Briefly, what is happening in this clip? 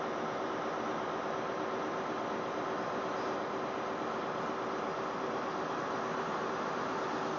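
CrossCountry Class 170 Turbostar diesel multiple unit running slowly alongside the platform, its underfloor diesel engines and transmission giving a steady hum with a rumble of wheels on track.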